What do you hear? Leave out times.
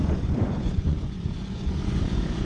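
Small single-cylinder four-stroke pit bike engine running under way, heard from on board the bike.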